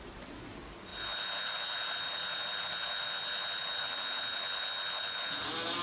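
Cordless drill running steadily at low speed, spinning a wire rod with a lure on it so the epoxy resin coats it evenly. Its steady whine starts about half a second in and winds down with a falling pitch near the end.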